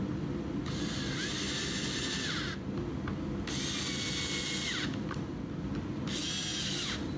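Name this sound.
cordless drill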